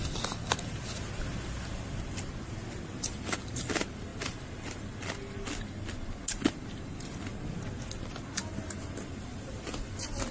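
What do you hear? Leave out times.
Ice crunching and cracking, with a metal spoon clinking and scraping on the ice in a cup.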